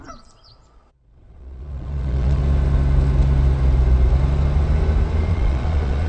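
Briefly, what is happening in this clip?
A bird calling in short repeated calls with a few higher chirps.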